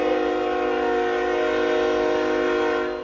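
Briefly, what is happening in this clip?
BNSF diesel locomotives sounding their horn at a grade crossing: a brief blast.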